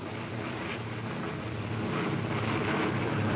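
Piston-engine propeller aircraft droning steadily in flight, growing gradually louder.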